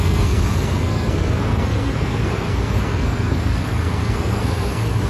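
A steady low engine hum, holding level throughout, that starts abruptly at the beginning.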